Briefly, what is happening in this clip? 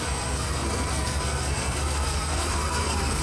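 The V8 engine of a 1975 Chevrolet Caprice Classic idling steadily, fed by its original two-barrel carburetor, running again after sitting unused for 28 years.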